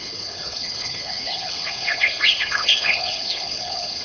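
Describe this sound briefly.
Nature soundscape: several birds singing and calling in bursts and rapid trills over a steady high insect drone.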